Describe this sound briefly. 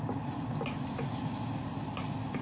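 Oil sizzling in a frying pan.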